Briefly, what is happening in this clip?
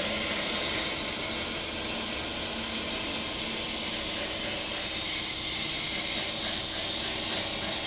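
CNC plasma cutter's arc cutting through metal plate: a continuous steady hiss, with faint steady tones underneath.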